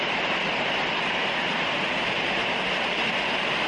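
Sound-art installation of many small speakers, each playing static at a different level, together making a steady, loud rushing hiss that sounds like a train coming.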